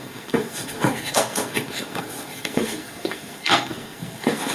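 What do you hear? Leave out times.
Handling noises at a kitchen counter.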